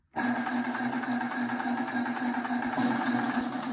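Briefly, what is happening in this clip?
A faint click.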